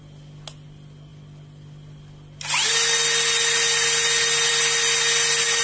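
Kamolee 10mm brushless cordless drill, the standard unmodified unit, starting up about two and a half seconds in and spinning freely with no load at about 1,450 rpm. It gives a steady whine, its pitch rising quickly at start-up and then holding.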